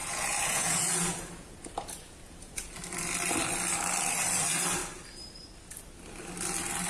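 A fluted pastry-cutter wheel rolled through a sheet of rolled dough on a wooden board, cutting it into strips: three slow strokes, each a rolling noise that builds for about two seconds and then stops.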